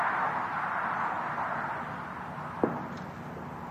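Spectators applauding after an approach shot, the clapping fading away. One short sharp sound comes near the end.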